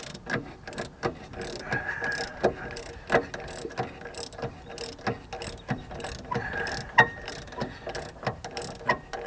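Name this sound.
ratchet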